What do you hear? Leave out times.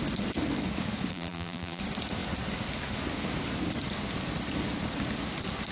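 Wood campfire crackling, with irregular sharp pops and snaps over a low steady hiss of the burning embers.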